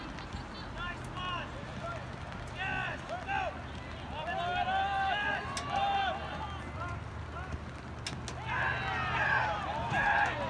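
Spectators and players shouting over one another during a soccer match, the voices swelling louder near the end as the attack nears the goal. A couple of sharp knocks stand out, and a steady low hum runs underneath.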